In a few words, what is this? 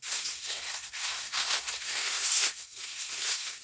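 plastic bag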